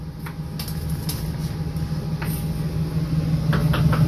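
A few light knife taps on a cutting board over a steady low hum that grows slightly louder.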